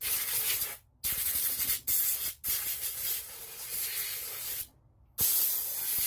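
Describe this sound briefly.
Compressed air hissing from a nozzle in repeated short blasts of varying length, blowing a freshly rinsed rifle part dry.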